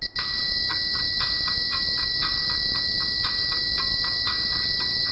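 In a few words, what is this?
audio playback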